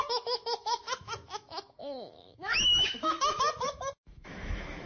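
High-pitched laughter in quick, pulsing peals, broken by two shrill squeals. It stops suddenly about four seconds in, leaving a faint steady hiss.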